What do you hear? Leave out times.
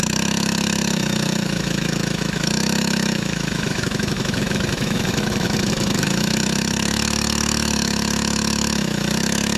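Briggs & Stratton LO206 single-cylinder four-stroke kart engine running steadily at low revs, its pitch wavering a little.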